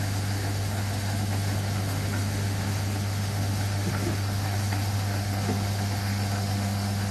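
Aquarium equipment humming steadily with a faint trickle of water, low and constant throughout.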